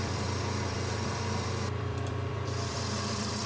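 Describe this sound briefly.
Metal lathe running, its cutting tool turning down a thick-walled tube with a steady machining hiss over the hum of the machine.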